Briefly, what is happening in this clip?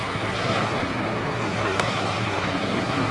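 Steady wind and water noise at the waterside, with wind buffeting the microphone.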